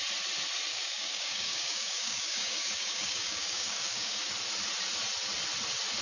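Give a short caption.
Hot oil and fried onions sizzling with a steady, strong hiss as chicken stock hits them in the pot and flashes to steam.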